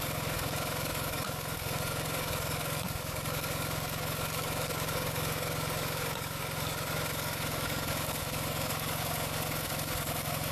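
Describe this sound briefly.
Tractor engine driving a wood splitter, running steadily at idle.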